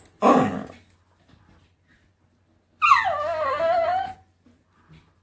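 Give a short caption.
Miniature poodle howling, or 'singing': three long drawn-out howls whose pitch wavers, dipping and rising, with a few short yips in between.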